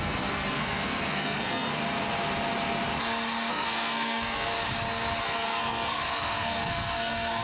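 Heavy military vehicle's engine or power unit running steadily: an even mechanical hum with a few held tones, the sound shifting slightly about three seconds in.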